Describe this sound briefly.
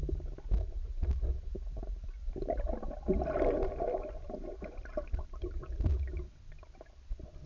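Muffled underwater sound picked up by a camera submerged in a river: a heavy low rumble of moving water with gurgling swells and scattered sharp clicks.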